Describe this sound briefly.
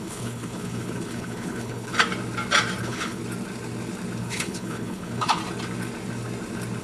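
Homemade double-wall beer-can alcohol stove burning with a soft hiss under a steady low hum.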